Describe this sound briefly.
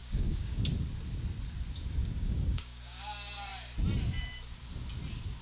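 Wind buffeting the microphone in three low gusts over a steady low hum.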